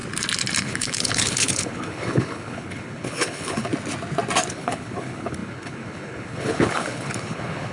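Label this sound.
plastic wrapper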